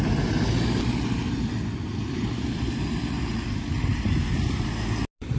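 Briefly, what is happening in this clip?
Toyota Fortuner SUV engine running as it slides around on loose dirt, with a low wind rumble on the microphone.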